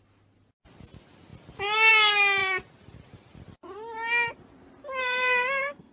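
A cat meowing three times: a long meow about one and a half seconds in, the loudest, then two shorter ones, the second rising at its start and the last held at a level pitch.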